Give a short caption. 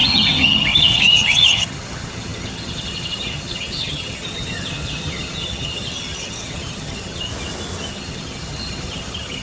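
Summer meadow ambience: insects buzzing, with scattered bird chirps.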